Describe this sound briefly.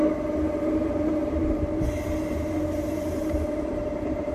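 Recorded ICE 3 high-speed train sound played from a small Bluetooth speaker inside an LGB model train car: a steady electric drive hum over a low rumble.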